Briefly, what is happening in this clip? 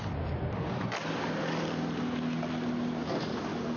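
Skateboard on concrete.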